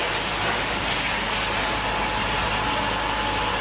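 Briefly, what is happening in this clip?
Water jet from a fire hose spraying onto a burning car, a steady rushing hiss of spray and steam.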